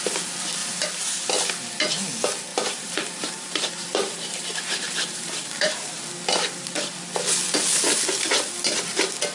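Diced tomatoes and minced chicken stir-frying in a large metal pan with a light sizzle, while a spatula scrapes and knocks against the pan in irregular strokes, two or three a second.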